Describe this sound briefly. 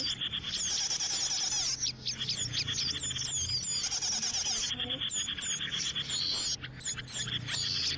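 A dense chorus of small songbirds: many high-pitched chirps and fast trills overlapping without pause, a bird-lure recording for attracting small birds.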